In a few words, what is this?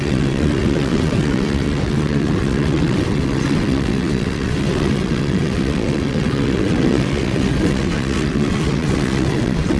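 freight train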